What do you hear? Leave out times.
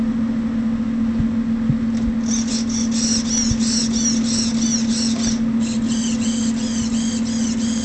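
Twin electric ducted fans on a large model jet running at low throttle with a steady hum.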